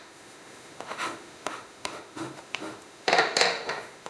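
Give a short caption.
Neocolor wax crayon scraping across watercolor paper in about six short strokes, with a few light clicks in between.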